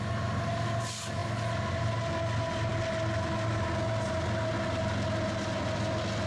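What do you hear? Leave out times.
Diesel locomotives hauling a hopper freight train, their engines droning steadily and growing louder as the train approaches.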